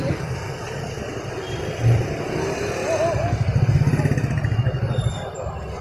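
Slow, congested street traffic: motorcycle and scooter engines running close by, with cars moving among them. The engine rumble grows louder for a couple of seconds past the middle, over the murmur of a crowd.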